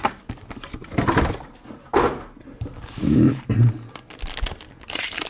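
Foil trading-card packs (2020 Donruss Optic football) crinkling and rustling in irregular bursts as they are handled and sorted. Near the end, one pack is torn open.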